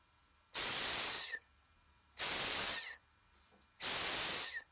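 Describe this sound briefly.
A voice making the phonics /s/ sound.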